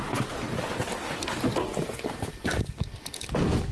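Car door opening, with knocks and rustling as someone climbs out of the driver's seat; the loudest knock comes near the end.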